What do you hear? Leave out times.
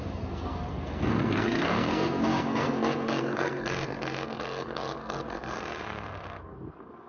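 Vehicles driving past at low speed.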